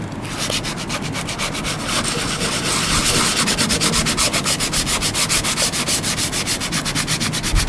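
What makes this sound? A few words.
sandpaper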